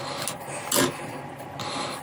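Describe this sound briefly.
Hands handling ribbon and fabric on a paper-covered table: soft rustling and a few light ticks.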